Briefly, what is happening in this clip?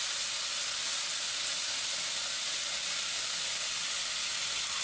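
Cold water hitting a hot pot of browned beef drippings, sizzling and hissing loudly as it flashes to steam while deglazing the pan.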